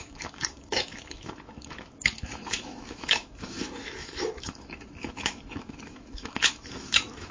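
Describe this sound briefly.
Close-miked chewing of cooked webfoot octopus.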